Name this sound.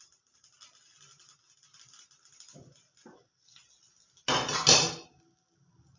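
pan lid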